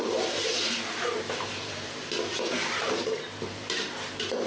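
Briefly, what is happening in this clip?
Raw chicken pieces sizzling in hot oil, just added to the pot to fry.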